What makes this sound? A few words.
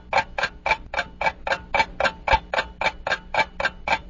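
clock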